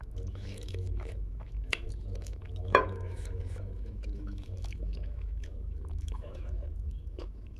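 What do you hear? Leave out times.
Close-miked chewing, biting and lip-smacking of someone eating fresh fruit such as rambutan and ambarella, with scattered wet clicks from the mouth and fingers.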